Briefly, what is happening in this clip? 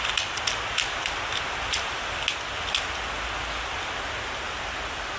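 Eurasian three-toed woodpecker pecking and prising at conifer bark while foraging for wood-boring insects.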